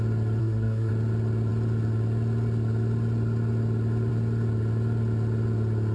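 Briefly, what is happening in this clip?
Cat 627 scraper's diesel engine running steadily, heard from inside the cab.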